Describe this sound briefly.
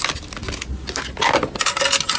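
Crinkling of plastic wrappers and packaging, with sharp clicks and taps of small plastic items being picked up and set down.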